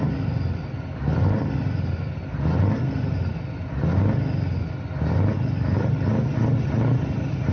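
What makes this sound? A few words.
truck engine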